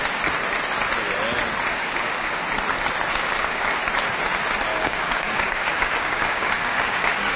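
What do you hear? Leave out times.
Large audience applauding in a concert hall.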